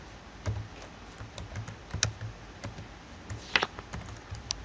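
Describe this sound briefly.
Computer keyboard being typed on: faint, irregular key clicks with a few louder keystrokes scattered among them.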